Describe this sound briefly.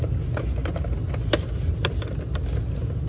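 Scattered light clicks and taps of a plastic Polaroid One600 Ultra instant camera body being handled and fumbled at.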